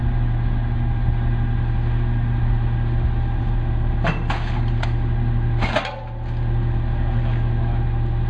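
Peterbilt 320 recycling truck's diesel engine idling steadily, with a few sharp clatters of bagged recyclables landing in the rear-loader hopper around the middle and a louder clatter a little later, just before the low engine rumble briefly drops.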